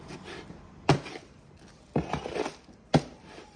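Groundbait of cracked corn, oats, chick feed and soil being hand-stirred in a container, with rough scraping and a sharp knock about one, two and three seconds in.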